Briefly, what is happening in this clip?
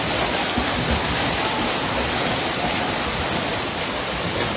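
Front-crawl swimmer sprinting close by, arms and flutter kick splashing the water in a continuous, steady churn.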